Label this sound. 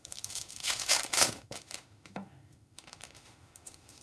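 card pack wrapper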